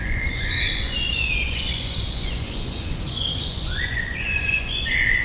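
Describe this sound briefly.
Several forest birds singing at once, a continuous chorus of overlapping chirps, trills and short whistled phrases, over a steady low rumble of outdoor background noise.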